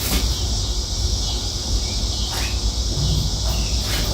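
A steady high-pitched insect chorus with a low background hum, and a few faint light knocks.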